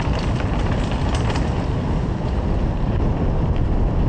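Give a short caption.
Wind noise on the camera microphone during a mountain bike ride down dirt singletrack, with the bike rolling over the trail.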